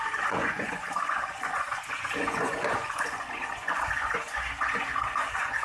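Wooden spatula stirring pork pieces in thick coconut milk in a stainless steel pan: wet sloshing, with the spatula knocking against the pan a few times.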